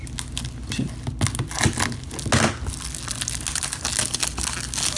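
Plastic shrink wrap on a Blu-ray case being slit with scissors and peeled off by hand, crinkling and tearing in quick, irregular crackles, with one louder crackle about two and a half seconds in.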